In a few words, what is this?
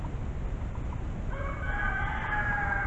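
rooster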